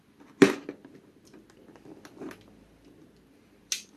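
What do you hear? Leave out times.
Hands handling and opening a cardboard mailer box: scattered taps and knocks.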